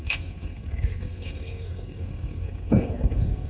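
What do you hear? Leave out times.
A steady high-pitched insect trill runs on throughout, now and then broken into short pulses, over a low background rumble.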